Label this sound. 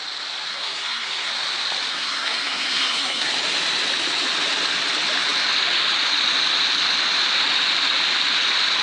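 stream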